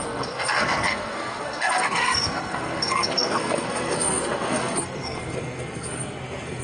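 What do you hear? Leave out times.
Komatsu PC400LC hydraulic excavator demolishing a brick storefront: repeated crashes as its bucket strikes the wall, over the steady running of its diesel engine.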